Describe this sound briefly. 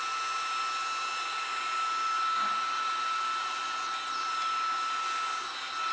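Electric heat gun blowing steadily while softening old paint for stripping.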